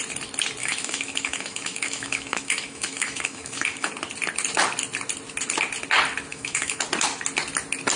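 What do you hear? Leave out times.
Scattered sharp clicks and light taps over a faint steady hum, with no playing.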